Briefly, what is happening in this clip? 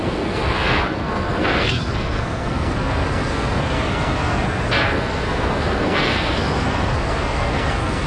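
Mercury 125 two-stroke outboard running a small aluminum bass boat at speed, under heavy wind noise on the microphone and rushing water.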